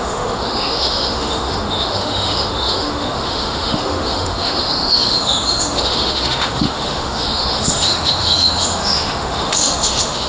вулиця Шмідта, місто Костянтинівка, Donetsk Oblast, Украина - Птицы среди руин
Щебет птиц в поросших кустами остатках зданий
Звук:
Zoom H2n
Donetsk Oblast, Ukraine, October 2018